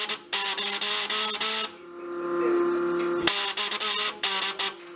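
CNC dot pin marking machine's stylus rapidly hammering dots into a metal hex component, a dense buzzing rattle. It marks in two stretches, stopping for about a second and a half after two seconds and again near the end, and a steady machine hum is left in the pauses.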